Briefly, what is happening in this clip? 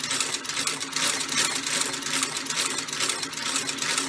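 Shoe-repair sole-stitching machine. Small handling clicks come first.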